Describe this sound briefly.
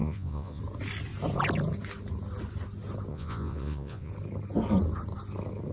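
A cat making a few short, low vocalizations.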